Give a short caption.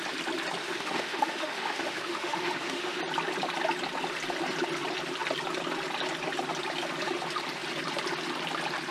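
Small forest creek trickling and babbling, a steady running-water sound.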